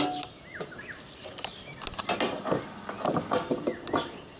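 A chunk of split wood used as a mallet knocking on the swing's log crossbeam: a run of sharp, irregular knocks, about eight of them, with faint bird chirps behind.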